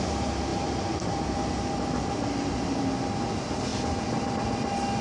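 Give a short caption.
MTR Tung Chung Line A-Train running, heard from inside the car: steady wheel-on-rail rumble with the electric traction whine gliding down in pitch.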